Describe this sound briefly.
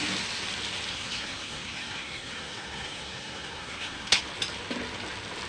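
Chopped kohlrabi sizzling in hot oil and tomato masala in a kadai while a steel ladle stirs it. The ladle clinks and scrapes against the pan now and then.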